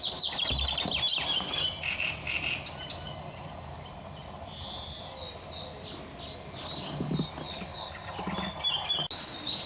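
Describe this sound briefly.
Small songbird singing.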